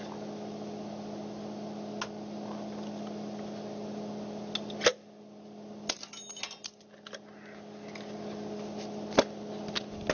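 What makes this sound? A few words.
welder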